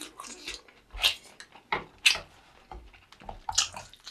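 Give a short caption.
Close-miked chewing of sweet and sour pork (tangsuyuk): wet mouth smacks and chews with many short, sharp clicks at an irregular pace.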